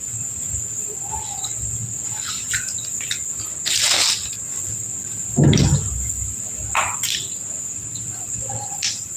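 Fresh green chickpea pods being split and shelled by hand: a few faint crackles and soft snaps, the loudest about three and a half and five and a half seconds in. A faint steady high-pitched tone runs behind them.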